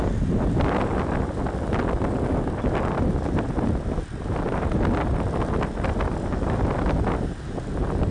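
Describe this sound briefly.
Wind buffeting the microphone of a camera on a moving road bike, a loud, steady rushing noise.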